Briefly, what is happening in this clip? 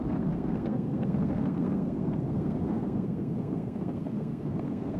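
Wind buffeting the microphone as a steady, loud rumble over small sea waves breaking and washing up a sandy beach.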